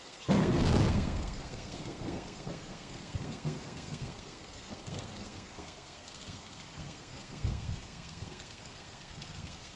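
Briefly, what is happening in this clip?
Heavy rain pouring steadily onto corrugated metal roofing and sheeting, with runoff streaming off a roof edge.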